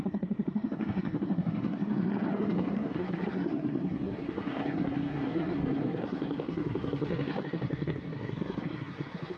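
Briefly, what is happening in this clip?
Chinook tandem-rotor helicopter flying past in a display, its rotor blades beating in a rapid chop.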